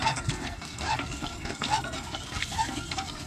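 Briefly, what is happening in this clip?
Hand pump being worked by its lever handle, water splashing from the spout onto hands and the ground.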